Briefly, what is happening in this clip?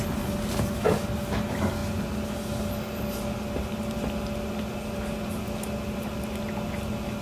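A newborn kitten suckling milk from a nursing bottle, making faint wet sucking clicks.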